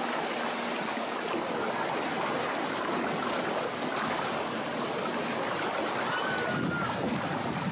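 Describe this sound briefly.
Water rushing and churning along a log-flume channel, heard from onboard the boat as a steady, even wash of water noise.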